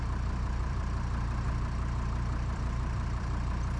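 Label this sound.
tractor engine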